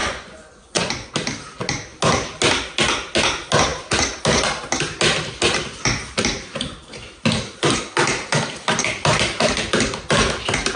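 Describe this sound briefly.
Metal potato masher working mashed potato in a stainless steel pot.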